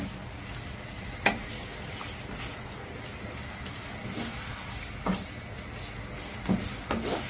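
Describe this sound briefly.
Wooden spatula stirring chilli con carne in a frying pan, with irregular scrapes and knocks against the pan over the steady sizzle of the simmering mince-and-tomato sauce.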